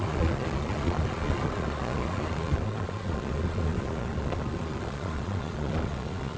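Speedboat with outboard motors running at speed, with heavy wind rushing over the microphone and water rushing past the hull.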